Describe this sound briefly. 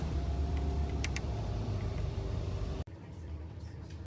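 Low, steady rumble of a METRO Blue Line light-rail train in motion, with scattered clusters of sharp clicks and rattles.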